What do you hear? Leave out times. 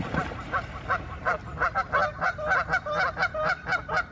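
Canada geese honking.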